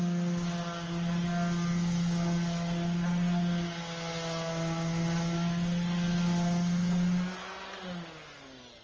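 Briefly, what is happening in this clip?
Electric sander with 80-grit paper running steadily against a wooden shelf, sanding at old glue.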